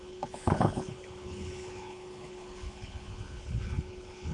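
A steady hum of a small motor, with a short clatter of knocks about a second in and a few low bumps near the end.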